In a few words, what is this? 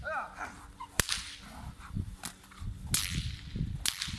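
whip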